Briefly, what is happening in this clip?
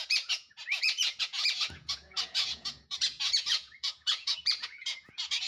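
Small birds chattering close by: long bouts of rapid, dense, high chirping broken by short pauses and single calls.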